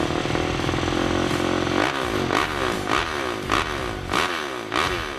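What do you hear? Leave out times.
Motocross bike engine running steadily.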